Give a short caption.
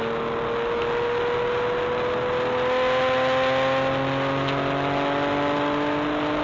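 Twin-turbo flat-six of a Porsche 996 Turbo–based Gemballa GT600 Evo, heard from inside the cabin under hard acceleration on track. The engine note climbs steadily.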